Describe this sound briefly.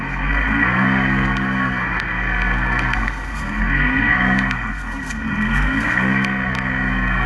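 Polaris RZR side-by-side's engine at high revs, heard from inside the cab, its pitch falling and climbing again several times as the throttle is eased off and reapplied while it ploughs through deep snow, running up to about 7,000 rpm. A few sharp ticks sound over it.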